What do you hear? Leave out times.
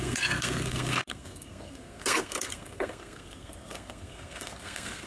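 Metal spatula stirring and scraping food in a sizzling metal wok.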